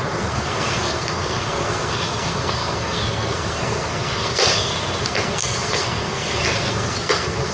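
Honeybees buzzing steadily around a package of bees being installed into a Warre hive, with four short sharp knocks in the second half.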